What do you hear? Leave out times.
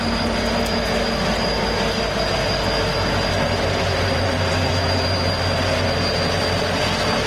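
Freight train of loaded hopper wagons rolling past behind an HŽ series 2044 diesel locomotive, the engine running under a steady rumble of wheels on rail. Wheel squeal comes and goes in thin tones.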